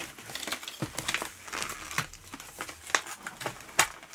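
Plastic and cardboard doll packaging crinkling and crackling as it is handled, with irregular small clicks and taps. A couple of sharper clicks come near the end.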